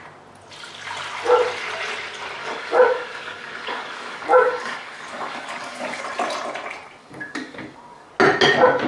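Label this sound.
dog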